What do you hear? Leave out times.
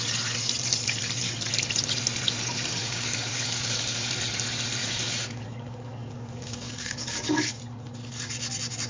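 Mussel shells clicking against each other.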